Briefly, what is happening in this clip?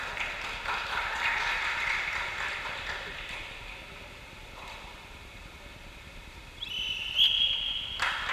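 Applause.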